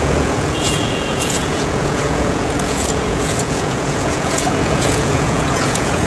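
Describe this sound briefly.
Steady road-traffic noise, with sharp clicks from a knife and steel tongs working a truck tire's rubber tread.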